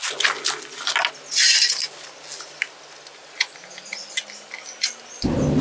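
Light metallic clicks and clinks as a torsion axle's steel mounting bracket and hardware are handled and set against the trailer frame, with a short scraping rustle about one and a half seconds in. Near the end a steady low background noise suddenly comes in.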